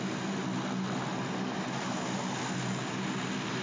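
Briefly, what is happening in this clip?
The four Allison T56 turboprop engines of an RCAF CC-130H Hercules running while it taxis.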